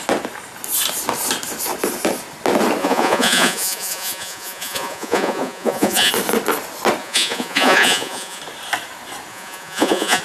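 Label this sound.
plastic packaging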